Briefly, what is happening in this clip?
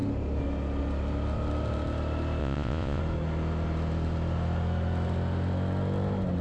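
Suzuki V-Strom 650's V-twin engine running under way, its note rising and falling with the throttle.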